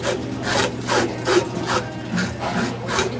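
Handheld fish scaler scraping scales off a whole salmon in quick back-and-forth strokes, a rasping scrape about three times a second.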